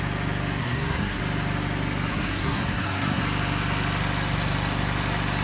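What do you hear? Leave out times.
Electric motor fitted to an old Renault tractor's drivetrain, running steadily with an even hum.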